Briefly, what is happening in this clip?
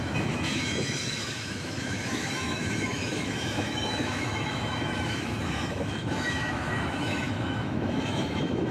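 Double-stack intermodal container train rolling steadily past, its steel wheels rumbling on the rails with a continuous high-pitched squeal of several tones from wheels against rail.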